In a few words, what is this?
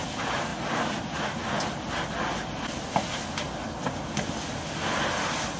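mop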